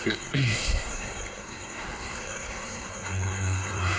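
Crickets chirping steadily in the background, with a few short sharp clicks and rustles in the first second and a low hum starting near the end.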